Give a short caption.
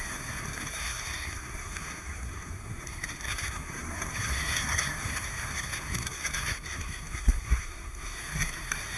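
Airflow buffeting an action camera's microphone in paraglider flight.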